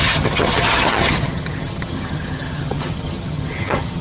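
Sheets of paper rustling as they are handled and unfolded, loudest in the first second, then dying away over a steady low hum. A single short tap near the end.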